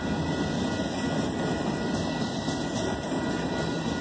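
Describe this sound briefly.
Freight train cars rolling past at speed: a steady, unbroken rumble of steel wheels on the rails, with a faint steady high tone above it.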